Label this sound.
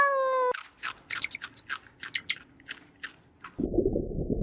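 cat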